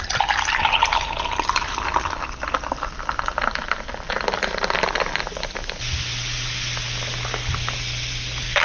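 Drink can cracked open with a sharp click, then fizzy drink poured into a glass over ice, the pour's note rising in pitch as the glass fills, with fizzing crackle. A louder, noisier patch comes near the end.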